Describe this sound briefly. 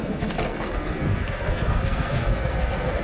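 Mountain bike riding down a dirt trail: wind buffeting the microphone over the rolling noise of the tyres, with scattered rattles and knocks from the bike.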